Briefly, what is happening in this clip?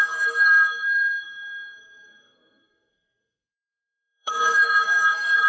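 Old telephone's bell ringing.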